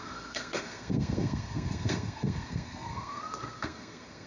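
A siren wailing in the distance, rising in pitch three times, over a cluster of low bumps and a few sharp clicks from handling the fan motor on the workbench.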